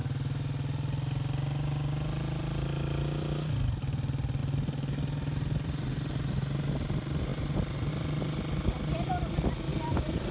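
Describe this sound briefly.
Motorcycle engine running at low road speed, its note rising and falling with the throttle.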